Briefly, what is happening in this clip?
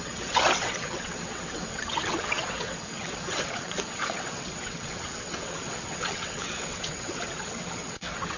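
Two people wading through a shallow stream, the water sloshing and splashing rhythmically with their steps, evening out later on. A steady high-pitched whine runs throughout.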